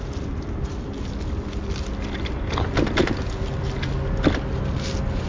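Mountain bike rolling along a leaf-covered dirt trail: a steady low rumble of tyres and wind on the microphone, with scattered clicks and rattles from the bike over bumps, the sharpest in the second half.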